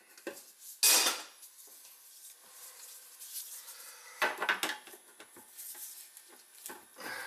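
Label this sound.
metal tools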